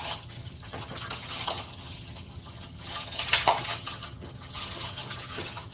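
Plastic-gloved hands crumbling dried chile into shredded cabbage and tossing it in a plastic basin: a run of crackling and rustling, with one sharper click about three seconds in.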